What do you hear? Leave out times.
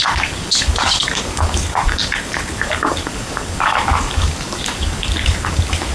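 Several kittens lapping and chewing from a shared saucer: a stream of quick, irregular wet clicks.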